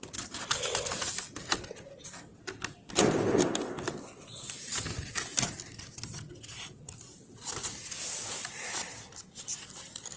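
A sheet of A4 paper rustling and crinkling in the hands as it is rolled into a cylinder and its glued edge pressed shut, in faint irregular rustles and small clicks, loudest a little over two and a half seconds in.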